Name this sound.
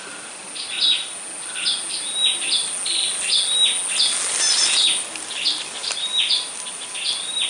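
bird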